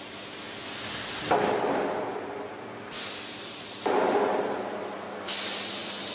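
Routech Oikos CNC beam-processing machinery: a steady hum under two sudden heavy clunks about two and a half seconds apart, each fading over about a second, and a loud hiss that switches on abruptly near the end.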